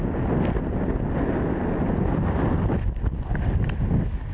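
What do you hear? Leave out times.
Loud freefall wind buffeting the microphone of a hand-mounted camera on a tandem skydive: a steady rush of airstream noise heaviest in the low end, with no words.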